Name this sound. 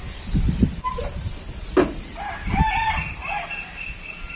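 rooster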